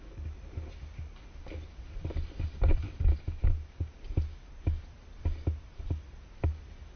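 Footsteps thudding on a hard floor, a quick cluster around three seconds in, then settling to about two steps a second.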